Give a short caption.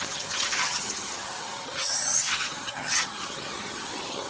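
Vacuum cleaner running with a steady motor whine while its hose tool sucks up debris and candy bits from a shag rug. The rush of air swells and fades with each stroke, and short crackles come as bits are pulled up the hose.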